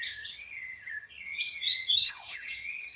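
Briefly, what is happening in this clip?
Several Brazilian wild songbirds singing over one another in a dense chorus of fast chirps, whistles and trills.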